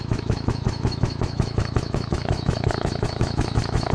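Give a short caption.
Helicopter with a two-bladed main rotor coming in low.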